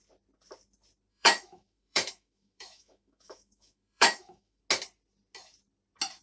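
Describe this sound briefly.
Metal spoon clinking and scraping against a glass baking dish as white beans are stirred and tossed: irregular clinks, with about five sharp ones louder than the rest.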